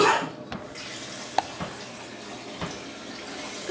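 Kitchen tap running steadily into the sink, starting about half a second in, with a few small knocks against the sink.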